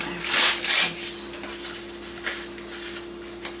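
White paper wrapping crinkling as it is opened by hand, with two louder rustles about half a second and a second in, then softer handling.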